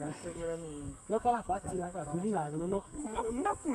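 Speech: a man talking in Oshiwambo, with short pauses, over a steady high-pitched hiss.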